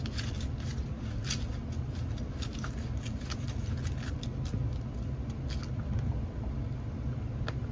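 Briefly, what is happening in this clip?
Aluminium foil crinkling and crackling in short irregular bursts as it is crumpled and pressed by hand into a small mold shape, over a steady background hum.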